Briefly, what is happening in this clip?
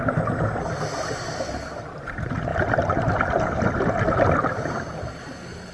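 Underwater scuba breathing through a regulator: a short hiss on each inhale.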